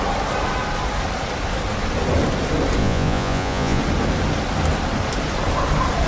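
Steady heavy rain with a low rumble of thunder that swells about two seconds in.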